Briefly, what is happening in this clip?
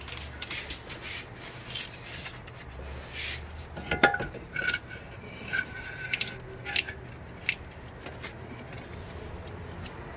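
Scattered metallic clinks and knocks as tools and the exhaust front pipe are worked on under the truck.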